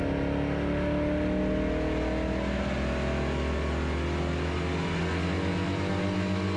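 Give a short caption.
Holden 304 V8 with an MSD Atomic EFI throttle body making a full-throttle dyno pull.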